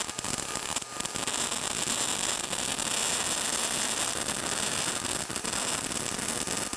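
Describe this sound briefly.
Spray-transfer MIG welding arc from an ESAB Rebel 235 at about 27 volts and 290 amps, 395 inches a minute wire feed, 95% argon/5% oxygen shielding gas, running a fillet weld on 3/8-inch steel plate.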